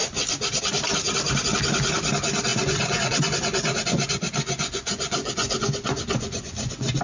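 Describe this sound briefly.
Rapid back-and-forth strokes of a colouring pencil or crayon on paper, shading in grass.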